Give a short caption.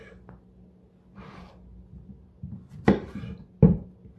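Kitchen knife slicing eggplant and courgette into rounds on a wooden cutting board: about a dozen sharp knocks of the blade on the board, at an irregular pace with pauses between.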